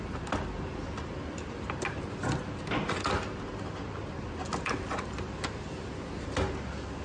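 Irregular sharp plastic clicks and knocks from a small square cooling fan and the plastic housing of an opened projector being handled, about half a dozen in all, the loudest about three seconds in.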